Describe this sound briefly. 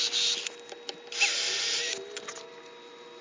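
Cordless drill winding down just after boring a pilot hole up into the wooden bench top.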